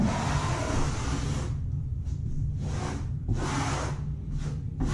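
Trowel scraping thinset mortar in a long stroke, then several shorter strokes, over a steady low hum.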